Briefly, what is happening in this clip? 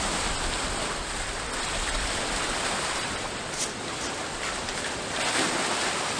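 Ocean surf washing steadily on a rocky shore.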